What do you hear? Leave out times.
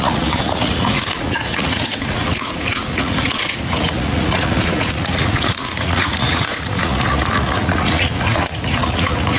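A dog chewing raw meat and bone: wet smacking with many sharp crunches and cracks, in rapid, uneven succession.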